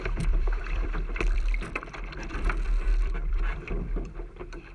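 Wind buffeting an action camera's microphone on a sailing dinghy under way, with water splashing and slapping against the hull. It eases off near the end.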